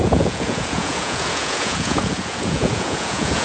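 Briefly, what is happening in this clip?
Small waves breaking at the water's edge and washing up over a pebble beach.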